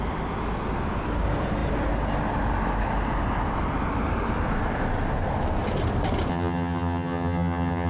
Soundscapes > Urban
sounds of a slightly busy London neighborhood. Unprocessed sound, captured with a Zoom H6